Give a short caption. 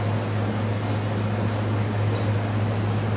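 Steady low machine hum under faint, scattered ticks of a knife skinning a crocodile's hide on a stainless steel table.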